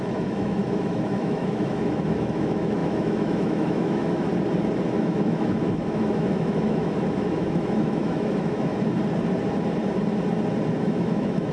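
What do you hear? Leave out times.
Steady cabin noise of a moving car: engine hum and tyre noise on the road, heard from inside the car.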